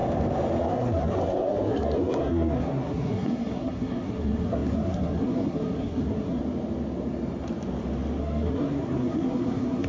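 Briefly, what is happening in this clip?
Car driving through city streets.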